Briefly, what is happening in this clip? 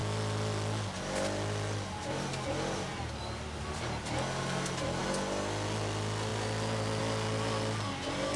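Side-by-side UTV engine running as it is driven over a rough dirt trail, the engine note rising and dropping repeatedly with the throttle.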